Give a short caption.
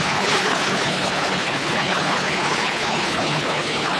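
Steady, even wash of indoor arcade noise from the claw machines, coin changer and ventilation, with no single sound standing out.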